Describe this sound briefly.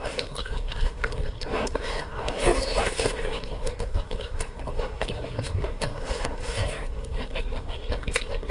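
Close-miked eating sounds of wide, chewy noodles in spicy red oil: wet chewing and biting, with several louder slurps as the noodles are drawn into the mouth.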